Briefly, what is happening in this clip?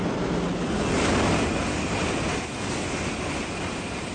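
Shinkansen bullet trains passing through the station at speed on the through track.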